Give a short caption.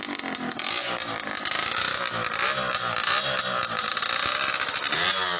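Yamaha 125ZR single-cylinder two-stroke engine revved repeatedly through a custom exhaust pipe, the pitch rising and falling.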